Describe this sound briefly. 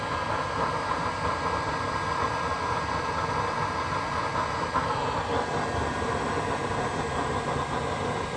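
Homemade used-oil burner running under a pot.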